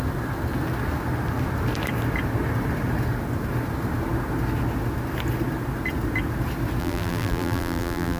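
Steady low rumble of a moving minivan heard from inside the cabin, picked up by the dash cam's microphone, with a single sharp click about two seconds in.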